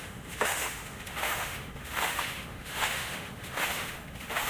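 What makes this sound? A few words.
water splashing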